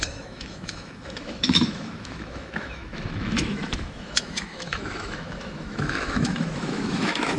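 Knobby mountain bike tyres rolling on concrete, the rumble rising and falling over the skatepark's rollers and bowl, with scattered clicks and rattles from the bike. There is a sharp jolt about one and a half seconds in.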